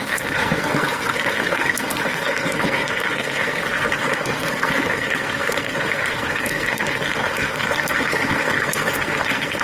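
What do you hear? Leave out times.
A steady background hiss, with faint ticks of castor seeds being picked from dry ground.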